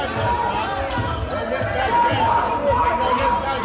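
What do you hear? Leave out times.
Basketball being dribbled on a hardwood gym floor, mixed with spectators' voices and shouts that echo through the large hall.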